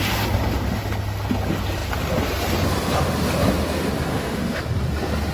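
Young Asian elephants wading and splashing through shallow muddy water, with wind rumbling on the microphone.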